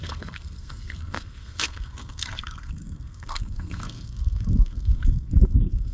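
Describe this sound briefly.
Hands groping and sloshing through shallow muddy water and soft mud, with scattered small splashes and wet squelches.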